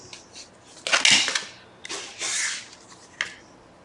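Tarot cards handled on a tabletop: a sharp card snap about a second in, then brief sliding swishes as a card is laid down on the table, and a light tick near the end.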